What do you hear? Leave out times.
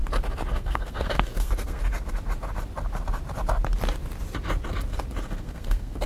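Lamy fountain pen nib scratching faintly across journal paper in irregular short strokes as cursive handwriting is written.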